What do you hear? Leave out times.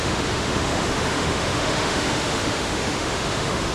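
Ocean surf breaking on a sandy beach in a steady rush, with wind buffeting the microphone.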